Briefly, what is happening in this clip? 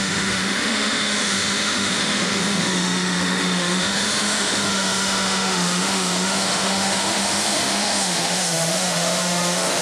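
Turbocharged diesel engine of an International Harvester Limited Pro Stock pulling tractor under load on the sled. Its revs and turbo whistle climb.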